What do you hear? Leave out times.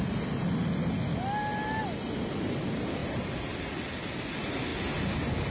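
Loud wind rushing over the phone's microphone during a zipline ride.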